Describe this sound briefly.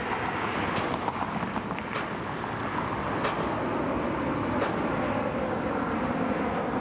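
Steady road traffic noise with a few sharp clicks or knocks scattered through it.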